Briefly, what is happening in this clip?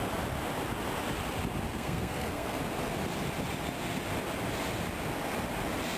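Super typhoon wind and driving rain, a steady loud rush with gusts buffeting the microphone.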